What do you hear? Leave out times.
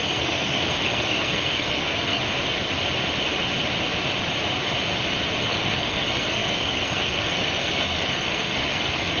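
Boeing 737-800's CFM56-7B jet engines running steadily at idle: an even rush with a constant high whine.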